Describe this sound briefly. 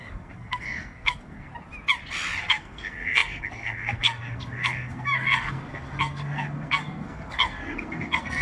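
A flock of black-headed gulls calling over and over with short, harsh, falling cries, crowding around a bird feeding.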